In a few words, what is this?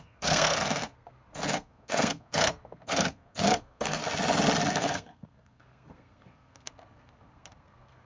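electric screwdriver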